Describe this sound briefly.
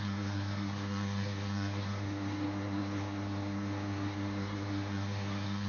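Belt grinder's electric motor running with a steady hum, while a steel sabre blade is pressed against the moving abrasive belt in several passes, each adding a hissing grind. The grinding is opening the edge bevel of the blade.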